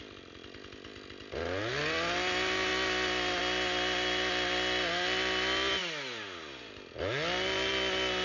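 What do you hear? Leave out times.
Gas chainsaw idling quietly.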